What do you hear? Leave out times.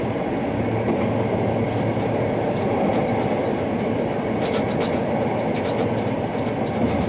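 Electric tram running on its rails, a steady wheel rumble with scattered clicks from the track.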